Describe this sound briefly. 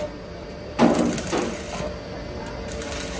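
Arc welding on a steel truck wheel rim: the stick-welding arc crackles and sputters steadily.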